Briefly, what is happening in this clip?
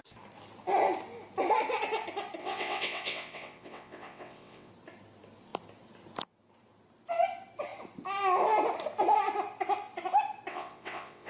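A baby laughing in repeated bursts.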